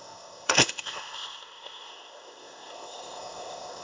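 M8 Multibang propane bird-scaring cannon firing once: a single loud bang a little under a second in.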